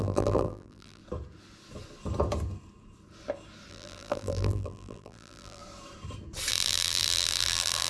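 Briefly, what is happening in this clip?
Cut potato chunks scraped across a wooden cutting board and tipped into a stainless steel pot, in three goes of scraping with thuds as they land.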